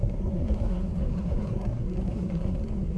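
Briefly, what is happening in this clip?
Class 197 diesel multiple unit under way, its underfloor diesel engine holding a steady hum at constant speed over a continuous low rumble from the wheels and track.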